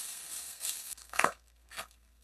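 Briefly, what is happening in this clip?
Clear plastic wrapping crinkling and rustling in irregular bursts as it is pulled off a potted tree.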